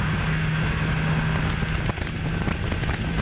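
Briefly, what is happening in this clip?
Snowmobile engine running at a steady cruising speed, a constant low drone, with wind rushing over the microphone and a crackling hiss from the track on the snow.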